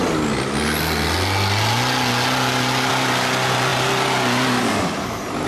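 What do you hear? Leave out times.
A modified 4x4 off-road vehicle's engine revving hard.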